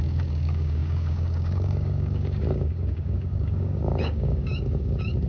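Car engine running loud and steady, with three short high chirps about half a second apart near the end.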